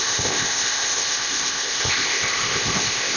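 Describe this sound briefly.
Marinated chicken sizzling in hot onion-tomato gravy as it is spooned into an aluminium pressure cooker.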